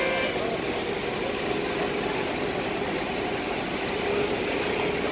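Steady engine drone under a rushing hiss: a fire engine's pump running while water jets from a fire hose.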